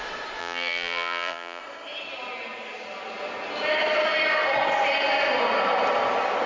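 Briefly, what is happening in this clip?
Small crowd applauding in an ice rink.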